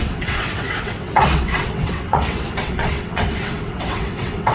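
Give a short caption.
Wooden spatula stirring and scraping raw rice grains in a dry frying pan, toasting the rice without oil.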